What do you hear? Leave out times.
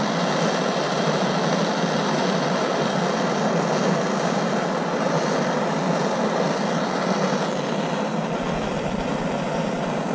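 Handheld gas torch flame burning with a steady hiss, heating a wire grill leg so it can be bent without snapping.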